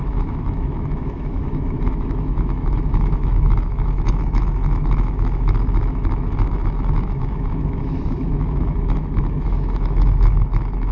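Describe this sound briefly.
Steady wind and road noise of a bicycle ridden at speed: a low rushing rumble with scattered small clicks and ticks.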